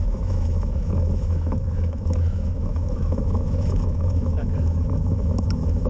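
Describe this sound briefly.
Steady loud wind noise on a cyclocross bike's onboard camera microphone, over the low rumble of knobby tyres rolling on mud and wet tarmac at race pace.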